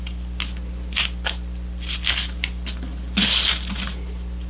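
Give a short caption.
Square sheet of paper being folded and creased by hand: scattered rustles, crinkles and short scrapes as fingers press and smooth the layers.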